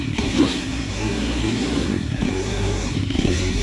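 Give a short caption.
KTM 250 SXF motocross bike's 250 cc four-stroke single-cylinder engine running as the bike is ridden, its pitch rising and falling repeatedly with the throttle, with some clatter.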